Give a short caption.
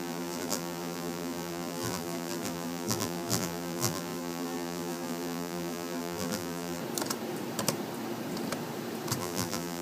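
Typing on a laptop keyboard: irregular key clicks, some in quick runs, over a faint low steady hum.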